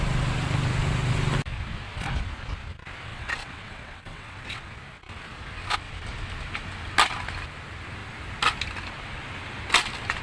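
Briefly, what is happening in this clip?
Dry bamboo sticks and twigs clicking and knocking against each other and the pebbles as they are handled and laid down, in scattered sharp clicks.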